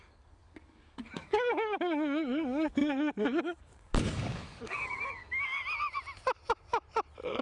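A firecracker explodes inside a plastic electric kettle with one loud, sharp bang about four seconds in, knocking the kettle over and blowing a hole in its side. Before the bang comes a wavering, pitched tone for about two seconds, and after it a few sharp cracks.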